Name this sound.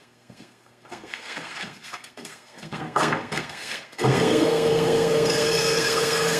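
bandsaw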